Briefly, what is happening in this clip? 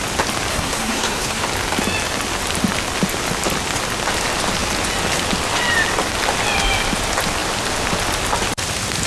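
Light drizzle falling: a faint, steady hiss with scattered ticks of single drops.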